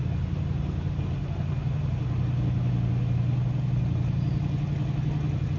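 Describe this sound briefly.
Steady low hum of slow-moving vehicle engines as the flower-covered parade floats and an escort pickup truck pass.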